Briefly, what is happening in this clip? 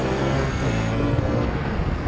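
Sport motorcycle engine at racing speed, its pitch climbing hard under acceleration and dropping sharply several times for shifts and braking into corners, with heavy wind rush on the microphone.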